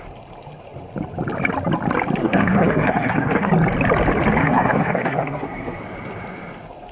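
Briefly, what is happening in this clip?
Scuba diver breathing through a regulator underwater.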